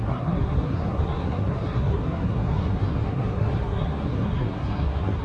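Distant jet airliner rumbling steadily as it rolls out along the runway just after touchdown.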